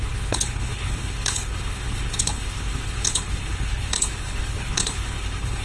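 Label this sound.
computer mouse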